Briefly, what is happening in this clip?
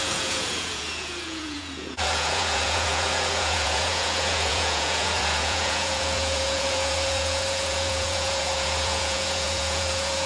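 Canister vacuum cleaner running with a steady whine over the whole floor-cleaning pass.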